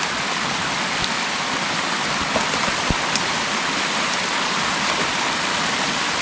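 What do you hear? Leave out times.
Steady rush of creek water pouring through an opening in a beaver dam.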